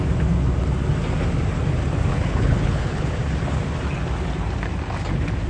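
Ram 2500 Power Wagon's 6.4-litre Hemi V8 rumbling at low revs as the truck crawls through muddy ruts, under a steady crackling hiss.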